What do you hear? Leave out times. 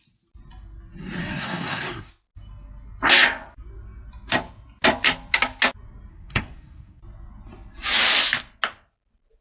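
Marinade being mixed in a stainless steel bowl.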